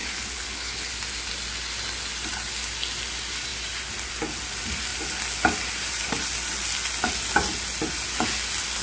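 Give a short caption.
Chopped shallots and garlic sizzling in hot oil in a nonstick frying pan, with a spatula stirring and now and then knocking against the pan.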